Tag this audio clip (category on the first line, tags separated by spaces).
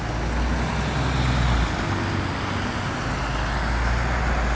Soundscapes > Urban
transport bus